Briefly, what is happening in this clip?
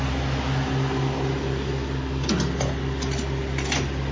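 Diesel engine idling steadily, a loud even drone, with a few sharp clicks and knocks over it.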